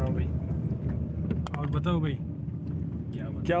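Car heard from inside the cabin, its engine and tyres making a steady low rumble on a rough dirt road, with a few light clicks about one and a half seconds in.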